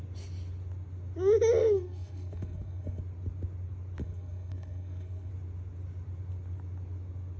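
A toddler's short, high-pitched giggle about one and a half seconds in, over a steady low hum, followed by a few faint clicks.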